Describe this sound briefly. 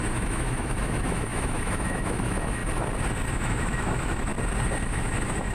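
Cabin noise of a Suzuki New Carry pickup, laden with about 800 kg, running at full speed on the highway: a steady engine drone with road and wind noise, plus a thin high whine that wavers and briefly drops out a few times.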